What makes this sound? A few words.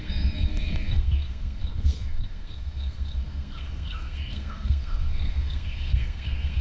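birds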